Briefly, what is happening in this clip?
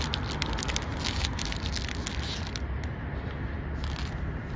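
A plastic snack-bar wrapper crinkled in a hand.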